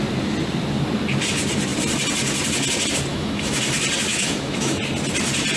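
Paintbrush scrubbing oil paint onto paper in a scumble, in three stretches of quick back-and-forth strokes, the longest first, the others about four seconds in and near the end.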